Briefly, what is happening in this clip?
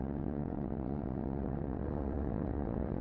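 Piaggio motor scooter engine running under way, with a steady drone throughout.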